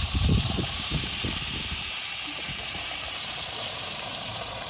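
Garden hose spraying water onto a dirt bike's swingarm and rear wheel: a steady hiss of spray. A few low thumps and rumbles in the first two seconds.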